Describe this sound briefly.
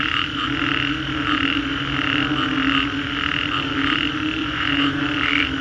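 A dense chorus of many frogs calling after a storm. Fast, overlapping higher-pitched calls sit over a lower, steady croaking, and the chorus keeps an even level throughout.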